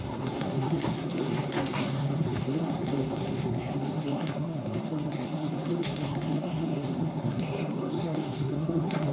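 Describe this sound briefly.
Chopped garlic frying in a little canola oil in a stainless steel pan: a steady sizzle with scattered pops and clicks as a wooden spatula stirs it, over a steady low hum.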